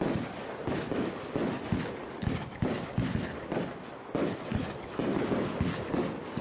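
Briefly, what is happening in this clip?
Aerial fireworks display: a rapid, almost unbroken run of bangs from bursting shells and launches.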